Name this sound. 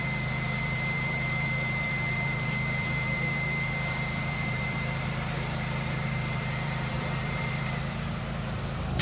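pressure washer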